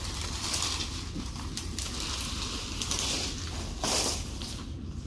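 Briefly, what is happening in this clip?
Cut oil palm fronds rustling and brushing through grass and leaf litter as they are carried off.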